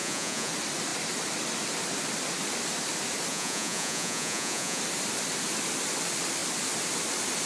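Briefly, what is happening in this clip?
Small waterfall and mountain stream rushing over boulders: a steady, even rush of water that does not change.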